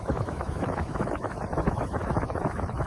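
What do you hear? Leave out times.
Wind buffeting the microphone and water rushing past the hull of a fishing boat running at speed under an electric outboard, with no engine note standing out.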